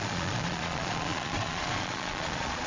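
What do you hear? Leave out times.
Outdoor traffic noise: an engine's steady low hum over a loud, even rushing noise.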